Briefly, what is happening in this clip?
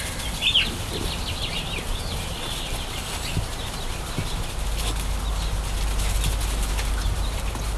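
Basset hound puppies shuffling and rustling in wood-shaving bedding, with faint clicks and a few brief high squeaks.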